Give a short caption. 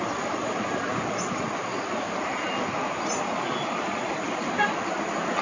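Steady outdoor background hiss of a wetland.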